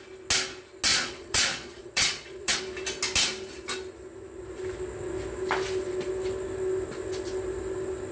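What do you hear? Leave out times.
Hand tool striking hollow clay bricks during bricklaying.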